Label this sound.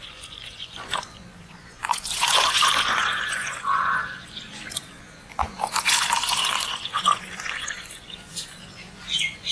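liquid pouring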